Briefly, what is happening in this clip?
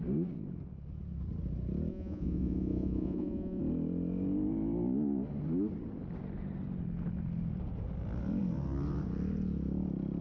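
Motorcycle engine running under way, its pitch climbing repeatedly and dropping back as it accelerates through the gears.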